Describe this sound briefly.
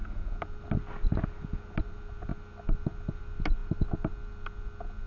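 Irregular clicks and soft knocks of handling noise on a handheld camera, some with a low thud, over a faint steady electrical hum.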